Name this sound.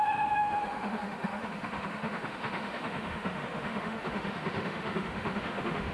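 steam train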